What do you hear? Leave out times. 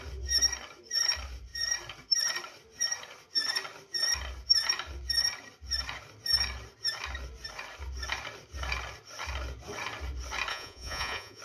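A pump drill making friction fire.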